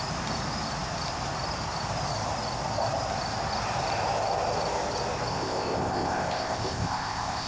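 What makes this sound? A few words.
insect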